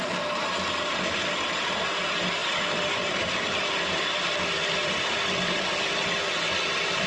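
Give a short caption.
Power tool cutting through metal.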